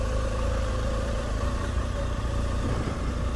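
BMW R nineT Scrambler's 1200 cc boxer-twin engine running steadily at an even pitch, with no revving.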